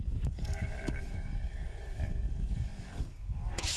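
A rhino's single long, held call lasting about two and a half seconds as it comes round from the anaesthetic, over a steady low rumble.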